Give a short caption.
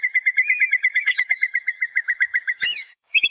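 Recorded lure call of a curlew (burung gajahan).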